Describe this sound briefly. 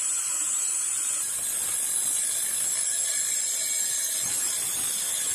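Angle grinder fitted with a diamond cutting disc cutting a shaped cut through a steel pipe: a continuous high whine over a harsh grinding hiss.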